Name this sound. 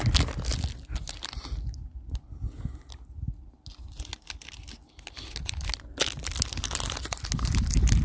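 snack wrapper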